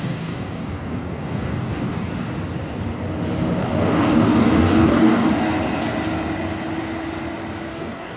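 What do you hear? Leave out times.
NJ Transit multilevel commuter train pulling out of the station, its cars rolling past with a steady rumble.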